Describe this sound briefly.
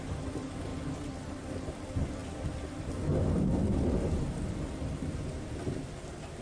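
Steady heavy rain with a long roll of thunder.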